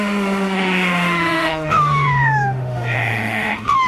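Honda Civic Si engine heard from inside the cabin, its note falling steadily as the revs drop, with a sharp click or knock about halfway through and again at the very end.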